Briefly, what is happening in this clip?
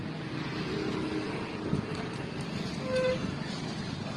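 Steady low motor-vehicle rumble.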